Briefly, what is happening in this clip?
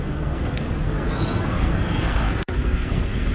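Wind buffeting the microphone over a low, steady outdoor rumble.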